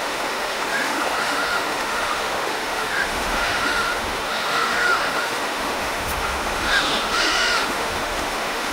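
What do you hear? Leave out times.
Wild birds calling.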